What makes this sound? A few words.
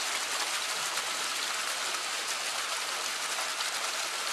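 flowing water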